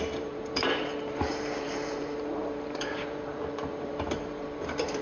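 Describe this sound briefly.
Small metal clicks and scrapes as the wire clips of a rubber seat diaphragm are worked with a wire hook into drilled holes in a steel seat frame.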